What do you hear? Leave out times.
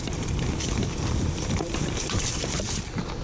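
Mountain bike loaded with bikepacking bags jolting fast over a bumpy forest dirt trail.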